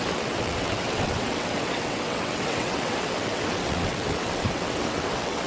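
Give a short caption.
Floodwater of a swollen river rushing and churning in turbulent whitewater: a steady, unbroken roar of water.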